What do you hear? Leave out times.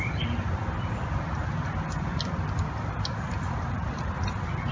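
Cat and kittens eating from food bowls: small scattered clicks and crunches over a steady low background hum, with faint bird chirps now and then.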